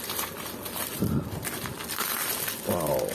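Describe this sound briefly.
Plastic wrapping around a coiled high-pressure washer hose being cut and pulled open by hand: crinkling, with several sharp snaps and tears.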